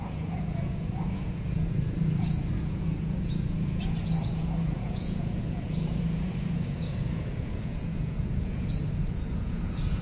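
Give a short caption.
Outdoor ambience: birds chirping in many short, high calls scattered throughout, over a steady low background rumble.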